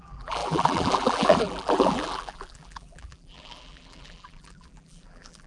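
Hooked rainbow trout splashing at the water's surface near the bank while being reeled in: a loud run of splashes lasting about two seconds, followed by fainter splashing.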